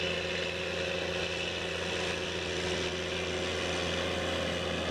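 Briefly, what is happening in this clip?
Caterpillar Challenger 765B rubber-tracked tractor's diesel engine running steadily under heavy load while pulling a seven-furrow plough through the soil, a constant drone with no change in speed.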